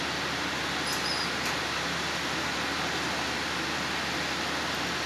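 Steady machinery noise from a mobile flash butt rail-welding plant running, an even hum and hiss with no change in level, and a couple of faint light clicks about a second in.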